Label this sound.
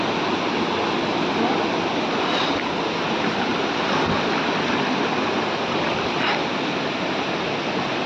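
waterfall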